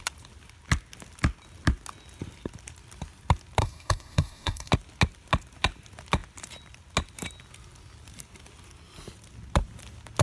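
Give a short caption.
Carving axe chopping into a green sugar maple spoon blank held on a stump.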